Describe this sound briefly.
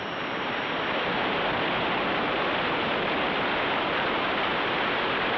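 Align 600-class radio-controlled helicopter heard from its onboard microphone.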